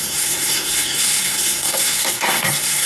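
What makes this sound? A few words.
trailer hitch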